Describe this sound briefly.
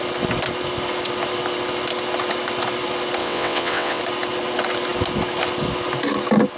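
Plastic push-pin retainers on a pickup's radiator support cover being pried out with a flathead screwdriver: scattered clicks and snaps.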